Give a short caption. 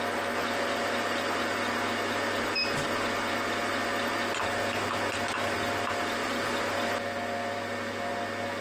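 Milling machine spindle running steadily with an edge finder in the collet: a steady whine over a low hum.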